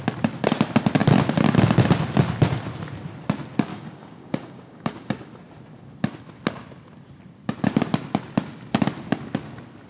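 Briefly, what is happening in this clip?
Aerial fireworks display recorded on a smartphone: a dense, continuous barrage of shell bursts, bangs and crackle with a deep rumble.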